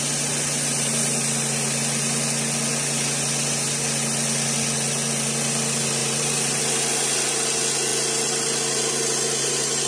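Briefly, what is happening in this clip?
7 hp gas engine of a Woodland Mills HM122 bandsaw mill running steadily while the band blade saws through sycamore.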